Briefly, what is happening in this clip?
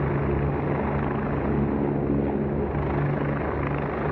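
Formation of military helicopters, a Denel Rooivalk attack helicopter and Atlas Oryx transport helicopters, flying past together: a loud, steady drone of rotors and turbine engines with a low, even hum.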